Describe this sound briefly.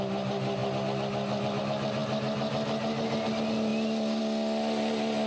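Dodge Ram pulling truck's engine revving hard under load while dragging the pulling sled. Its pitch climbs steadily.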